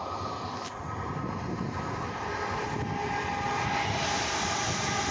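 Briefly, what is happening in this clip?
London Northwestern Railway electric multiple unit running through the station: a steady whine of several tones from the traction motors over wheel-on-rail rumble.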